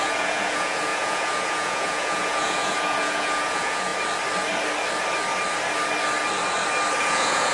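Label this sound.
hair dryer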